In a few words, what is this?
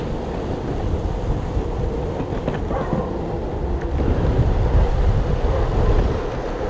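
electric skateboard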